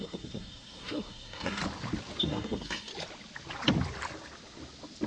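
Oars of a small rowing dinghy working in their oarlocks: repeated creaks and knocks as the oars are pulled, with water sounds from the blades. The loudest knock comes about three and a half seconds in.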